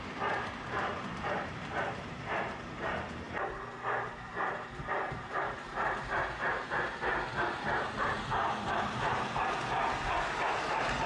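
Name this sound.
model train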